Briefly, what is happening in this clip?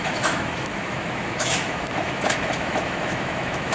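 Steel mounting plate of a keypad door knob being fitted to a door and screwed down with a screwdriver.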